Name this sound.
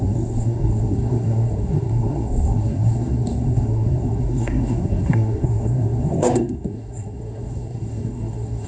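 room noise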